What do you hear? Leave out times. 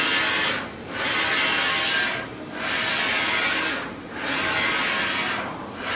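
Wide-format textile inkjet printer printing on fabric.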